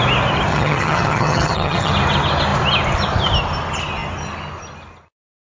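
A flock of perched songbirds, thought to be courting brown-headed cowbirds, calling together in many short chirps and gliding whistles, with one loud, very high squealing whistle about one and a half seconds in. A steady low rumble sits underneath, and the sound fades out near the end.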